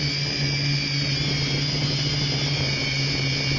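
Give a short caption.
Multirotor camera drone's motors and propellers running steadily, a constant whine with several fixed pitches, heard from the aircraft's own camera.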